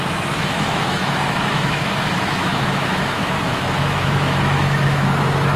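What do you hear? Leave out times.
Small diesel-outline miniature railway locomotive running along the track, its motor giving a steady low hum over a rumble.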